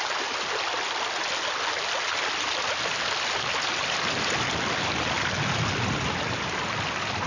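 Small, shallow stream running fast over pebbles: a steady rush and babble of water.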